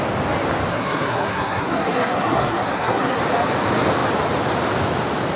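Sea waves breaking and washing over a rocky shore, a steady rushing noise, with wind on the microphone.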